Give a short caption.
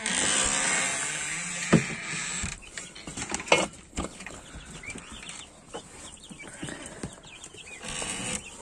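Chickens clucking in the background throughout, over rustling of straw and a few sharp knocks on the wooden hutch.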